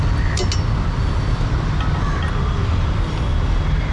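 Steady low rumble of road traffic, with a sharp metal clink about half a second in and another near the end as pliers work at the motorcycle's oil drain.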